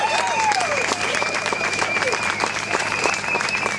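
Crowd applauding at an outdoor rally, with cheering voices that fade out about a second in.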